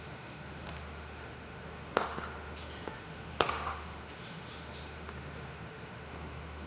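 Two sharp cracks of a cricket bat striking the ball, about a second and a half apart, with faint bird chirps in the background.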